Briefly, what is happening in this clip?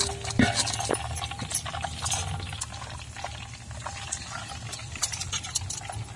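Metal skimmer and ladles knocking and scraping against a large iron kadai and steel vessels while boondi fries.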